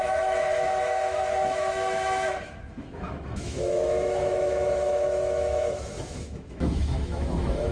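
Steam whistle of the C12 66 steam locomotive blowing three long blasts, a steady chord of several tones sounded wide open. The first blast ends about two and a half seconds in, the second lasts about two seconds, and the third starts near the end over the low rumble of the train running.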